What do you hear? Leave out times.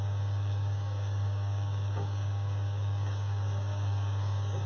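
Loud steady low electrical hum.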